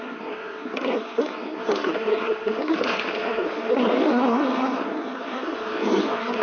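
Ice hockey play in an echoing rink: skates scraping the ice and small stick-and-puck clicks over a steady hum, with one loud hard knock about three and a half seconds in that rings on briefly.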